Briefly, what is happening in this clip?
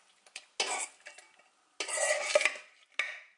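Metal spoon clinking and scraping against a stainless steel mixing bowl as ingredients are spooned in and stirred, in a few short bursts with quieter gaps between them.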